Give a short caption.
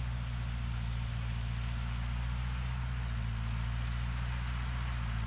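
Tractor engine running steadily close by, its pitch dipping slightly and recovering now and then.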